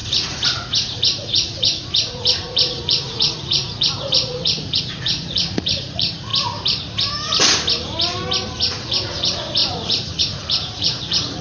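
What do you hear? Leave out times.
Birds chirping and clucking.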